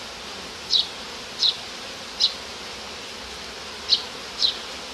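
Honeybees buzzing faintly and steadily over the open frames of a hive, with five short high-pitched chirps scattered through.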